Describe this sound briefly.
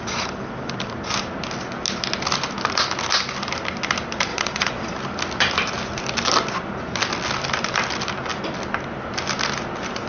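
Flat reed lashing being drawn through the woven basket and pulled tight around the rim: irregular rustling and crinkling of reed rubbing on reed.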